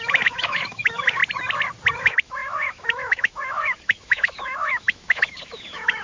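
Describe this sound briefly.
Common quail calling over and over in rapid, dense strings of short calls that overlap with hardly a break.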